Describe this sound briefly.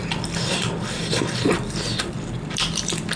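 Close-miked eating: grilled pork rib (jjok galbi) meat being bitten and chewed, with many irregular sharp mouth clicks and smacks.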